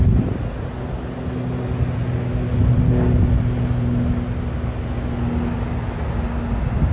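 Small propeller airplane flying overhead, its engine a steady drone, with wind buffeting the microphone at the start.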